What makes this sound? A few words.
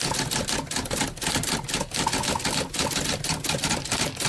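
typewriter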